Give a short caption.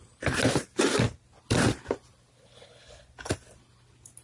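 Irregular clicks, taps and rustles from handling a plastic strainer and feeder bowls full of calcium-dusted superworms, with a handful of louder knocks.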